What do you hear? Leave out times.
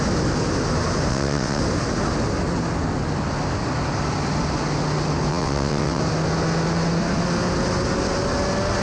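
Spec Racer Ford (SRF3) race car at speed, heard from an onboard camera: the engine running hard under load, buried in heavy wind rush.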